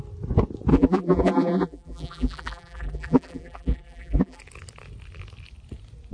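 Tea being poured from a pan into a glass tumbler. About half a second in there is a loud scraping rustle, and sharp knocks of the pan and strainer are heard several times.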